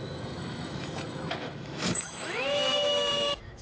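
Motors of a radio-controlled A-10 Warthog model with twin 64 mm ducted fans, in flight: a steady high whine over a rushing noise. About two seconds in comes a rising whine as the motors throttle up, and it stays loud until it cuts off suddenly near the end.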